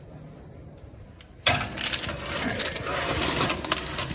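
A parchment-lined metal baking sheet is slid onto an oven rack, starting suddenly about one and a half seconds in: metal scraping and rattling on the rack with paper rustling and sharp clicks.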